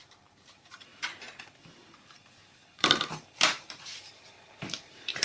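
Craft supplies being handled and cleared off a desk mat: a few faint clicks, then short scrapes and knocks about halfway through and again near the end as the ribbon spool, bookmark and pencil are moved away.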